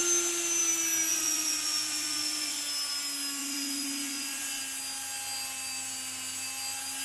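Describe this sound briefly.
Washing-machine brushed commutator motor switched on through a power-tool speed regulator.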